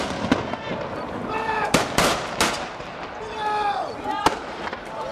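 Black-powder musket shots: a ragged series of sharp cracks, bunched between about one and a half and two and a half seconds in, with single shots before and near the end.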